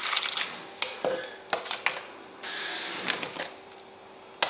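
Kitchen handling sounds: several light clicks and knocks of utensils and cookware, with a short rustling hiss about halfway through, over a faint steady hum.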